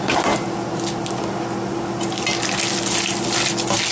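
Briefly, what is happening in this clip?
Hands squishing raw chicken pieces through a wet flour-and-egg coating in a stainless steel bowl: soft wet squelches and light clicks against the metal.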